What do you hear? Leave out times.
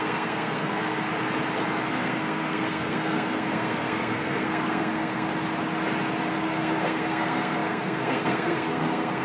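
Diesel engine of a KiHa 125 railcar, heard from inside the car directly above the engine, idling with a steady hum.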